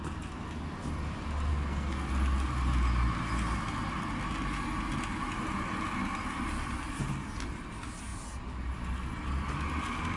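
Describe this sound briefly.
Electric cable-stripping machine running steadily, its motor humming as a long black cable is pulled through the stripping blades.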